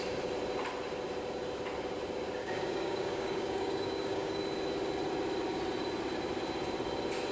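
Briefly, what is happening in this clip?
Cable sheath extrusion line running: a steady mechanical drone from its drives and winding wheels, with a constant high whine and a few faint ticks.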